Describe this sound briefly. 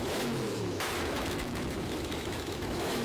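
Twin-turbo Chevrolet LSX 376-B15 V8 drift-car engine running rough and lumpy with crackles.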